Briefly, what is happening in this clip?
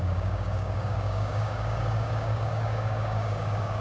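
Heavy diesel engine of construction equipment running under varying load.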